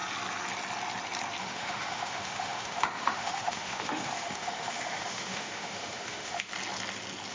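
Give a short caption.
Beaten egg sizzling steadily in hot oil in a nonstick frying pan as an omelette sets.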